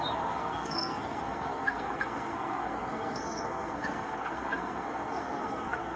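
Male common blackbird giving short, sharp call notes at irregular intervals, about ten in all, as it calls for its fledgling. A couple of thin, higher chirps come about half a second in and about three and a half seconds in, over a steady background hiss.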